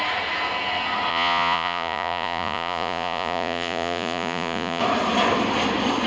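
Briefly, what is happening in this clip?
Twin jet engines of a Vueling Airbus A320-family airliner at takeoff power as it lifts off the runway and climbs away.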